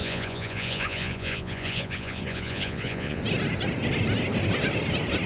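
Black skimmer colony calling: many short calls overlapping one another, over a steady low background rush.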